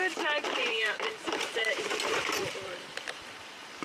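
High-pitched young voices talking and calling out indistinctly, with a few sharp clicks among them; it quietens near the end.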